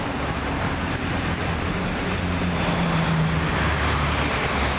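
Road traffic: a truck's engine and tyres swelling as it passes close by, loudest a little past the middle, over the general noise of a busy highway.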